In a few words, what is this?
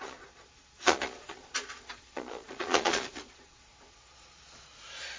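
model airplane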